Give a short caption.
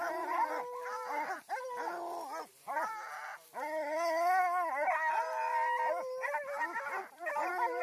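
A pack of beagle-type hounds baying and howling over a downed deer, several voices overlapping in long drawn-out calls with only brief breaks.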